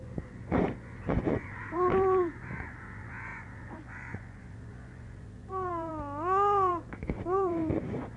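A baby crying in short, wavering whimpers: a brief cry about one and a half seconds in, and a longer rising-and-falling cry near the end followed by a short one. A few sharp knocks or clicks come about half a second in.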